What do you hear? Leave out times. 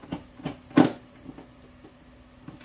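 A small screwdriver backing screws out of an HP ProBook 6570b's plastic screen bezel: irregular light clicks and taps of the tool and screws against the laptop.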